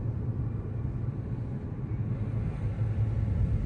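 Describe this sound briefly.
Road noise inside a moving car's cabin: a steady low rumble of tyres and engine that swells briefly a few times.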